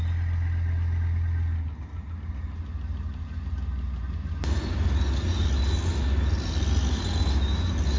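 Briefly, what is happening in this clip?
Leopard 1 tank's 10-cylinder, 37.4-litre, 830 hp engine running, first while the tank drives past.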